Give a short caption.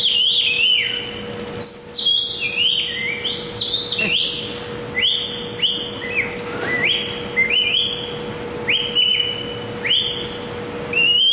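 Birdlike whistling: a long run of short whistled notes, one after another, each swooping up or down in pitch, with a steady hum underneath.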